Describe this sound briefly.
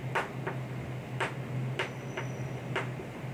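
Chalk on a blackboard while words are being written: about ten faint, sharp taps and clicks at irregular spacing, over a steady low electrical hum.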